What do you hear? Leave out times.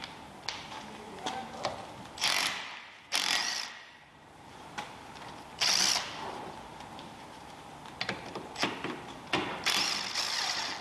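Cordless drill-driver spinning a socket on the bolts that hold a car's rear stub axle and brake back plate, in four or five short bursts, with small metallic clicks and knocks between them.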